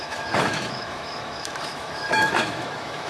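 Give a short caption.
Metal clanks and knocks from a railroad motorcar's wheels and frame as it is rolled down an aluminium trailer ramp onto the rails and pushed by hand.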